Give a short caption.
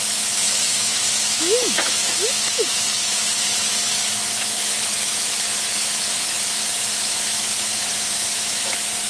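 Slices of beef sizzling on a small domed grill pan over a solid-fuel burner: a loud, steady frying hiss.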